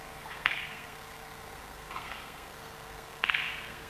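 Snooker balls clicking during a shot: a sharp click about half a second in, a fainter click about two seconds in, and a louder quick cluster of clicks near the end.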